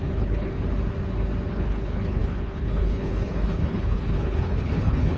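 Scania K230UB city bus's five-cylinder diesel engine running, a steady low rumble heard from inside the passenger cabin, with a faint steady tone over it that stops near the end.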